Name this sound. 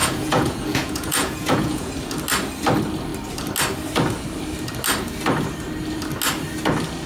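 hit-and-miss engine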